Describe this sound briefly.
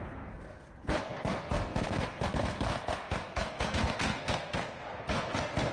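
Gunfire in woods.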